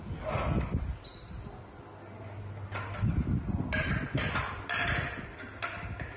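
Plates being set down and slid on a tiled floor, clattering several times in quick succession in the second half. About a second in there is one short, high, rising squeak from a baby macaque.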